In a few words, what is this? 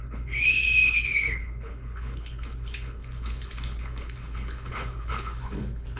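dog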